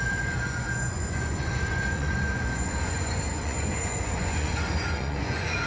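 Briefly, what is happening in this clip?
A CSX freight locomotive's air horn sounds two long blasts over the low rumble of the approaching train.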